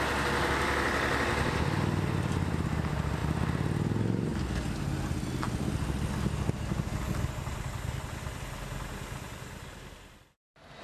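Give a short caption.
Scania diesel semi-truck pulling a box trailer, driving past with its engine running steadily.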